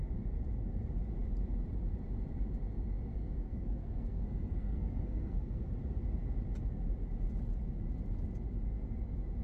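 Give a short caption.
Steady engine and tyre noise inside a semi-truck cab at highway speed, a dense low rumble with a faint steady high whine over it.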